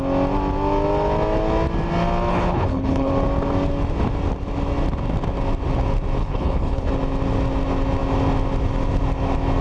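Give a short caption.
Porsche Cayman S engine heard from inside the cabin at track speed.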